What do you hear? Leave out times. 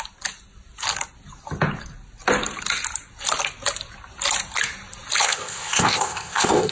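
Hands squeezing and kneading a large mass of clear blue slime, giving irregular wet squelches, clicks and pops.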